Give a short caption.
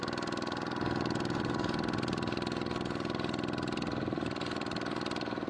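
Single-cylinder diesel engine of a two-wheel walking tractor running steadily under load as it hauls a loaded trailer through wet paddy mud.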